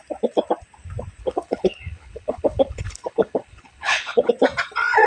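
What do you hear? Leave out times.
A flock of free-range chickens clucking, many short clucks one after another.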